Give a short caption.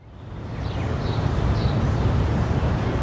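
Two short rushes of noise.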